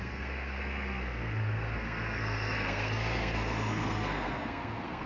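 A road vehicle passing close by: a steady low engine hum and road noise that build to a peak about one and a half to three and a half seconds in, then ease off as the hum stops.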